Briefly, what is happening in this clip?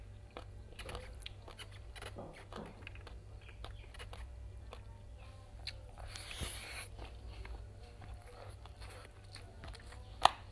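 Close-miked mouth sounds of a person chewing and eating by hand.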